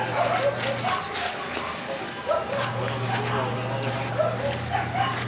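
A dog barking repeatedly, with voices in the background and a steady low hum that drops out for about a second and a half near the middle.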